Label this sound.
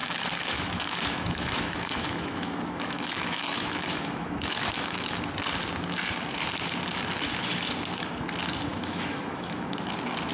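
plastic bag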